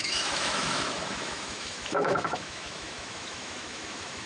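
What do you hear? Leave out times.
Water-powered wooden rice pounder working beside a running stream: a rush of spilling water as the see-saw beam tips.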